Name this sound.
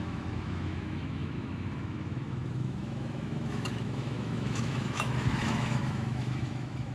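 motorcycle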